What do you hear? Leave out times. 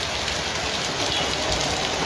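Heavy rain pouring down and splashing on a flooded street: a steady, even hiss of falling drops.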